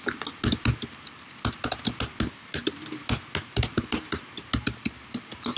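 Computer keyboard being typed on: an irregular run of sharp key clicks, several a second.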